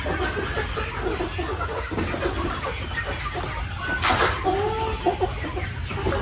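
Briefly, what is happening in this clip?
A flock of young chickens clucking and calling, many short overlapping calls.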